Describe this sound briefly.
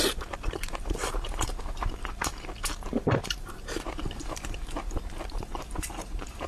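Close-miked eating sounds: a person biting and chewing braised food and fried rice, with irregular sharp mouth clicks throughout.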